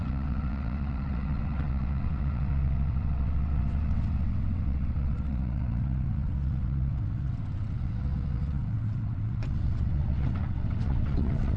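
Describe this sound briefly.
Cat E120B hydraulic excavator's diesel engine running steadily.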